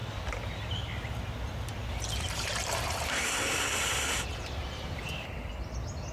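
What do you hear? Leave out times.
Food-prep sounds: a few sharp clicks of a knife cutting grilled pineapple on a wooden board.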